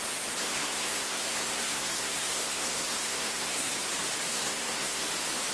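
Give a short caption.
Steady rushing hiss of air being drawn through heating ductwork during duct cleaning, constant in level with no breaks.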